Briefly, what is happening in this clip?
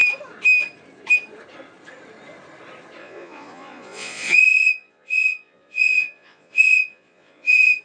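Toddler blowing a small plastic Thomas the Tank Engine toy train whistle, eleven toots of one steady high note.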